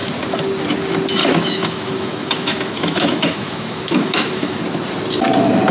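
Light scattered clicks and taps of a trim pry tool working behind a bowtie emblem on a car's front fascia, prying at the emblem's plastic snap clips. Near the end a faint steady hum comes in.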